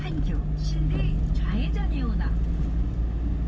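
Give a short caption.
A car being driven on city streets, heard from inside: steady road and engine rumble.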